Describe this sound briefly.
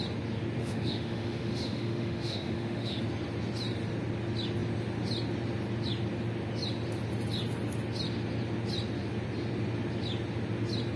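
Chicken chicks peeping.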